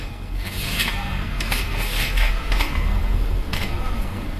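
Steel spoon scraping ghee out of a small plastic tub and knocking it off into a steel kadhai: a string of short scrapes and clicks over a low steady hum.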